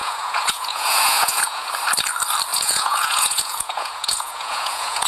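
Close-up chewing of a mouthful of raw white sesame seeds: dense, continuous crunching made of many small crackles and clicks.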